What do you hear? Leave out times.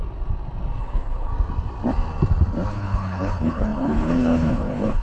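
KTM 150 two-stroke dirt bike engine revving up and down over and over.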